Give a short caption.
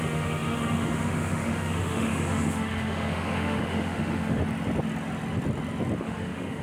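Motorcycle engine running steadily while riding along a town street, with road and traffic noise.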